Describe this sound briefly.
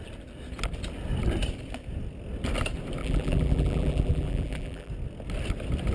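Mountain bike ridden fast down a dirt singletrack: a steady rumble of tyres on dirt and wind on the microphone, with frequent rattles and knocks from the bike as it hits bumps and roots.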